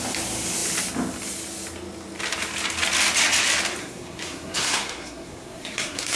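Bicarbonate powder poured from a cut plastic packet into a plastic bucket: a soft rushing hiss that swells and fades, with crackly packet rustling near the end.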